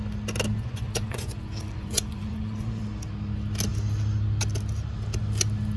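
Fillet knife working around the cheek of a gag grouper's head, giving irregular sharp clicks and light scrapes against bone and the cutting board. A steady low hum runs underneath.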